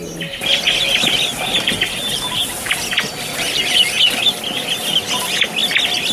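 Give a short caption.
Birds chirping and calling, many short high chirps.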